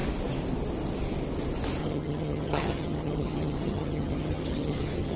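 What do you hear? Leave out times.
Night insects chirring in one steady, high, unbroken tone.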